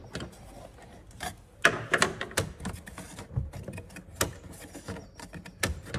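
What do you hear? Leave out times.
Land Rover Discovery 1 rear door handle being pulled and released over and over, its latch mechanism clicking and clacking.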